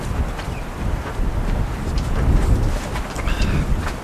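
Wind buffeting the microphone on an open boat deck: a steady, fluttering low rumble.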